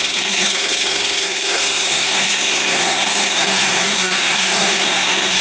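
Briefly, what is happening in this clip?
Hand-held electric rotary brush machine, an angle-grinder-style polisher fitted with a round scrubbing brush, running steadily while it scrubs shampoo foam into sofa upholstery fabric. Its steady motor tone runs throughout under the hiss of the brush rubbing the fabric.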